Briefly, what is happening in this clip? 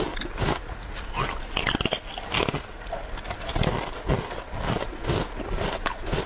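Close-miked biting and chewing of porous pink carbonated ice: a dense run of brittle crunches and crackles as the aerated ice breaks between the teeth.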